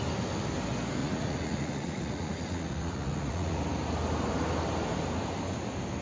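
Steady road and engine noise from inside a moving car, with a low rumble that swells a little midway.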